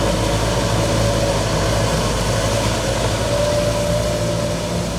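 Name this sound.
tractor engine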